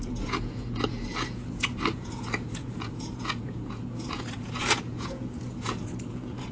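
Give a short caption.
A man chewing a mouthful of tortilla chips: faint, irregular crunches and crackles.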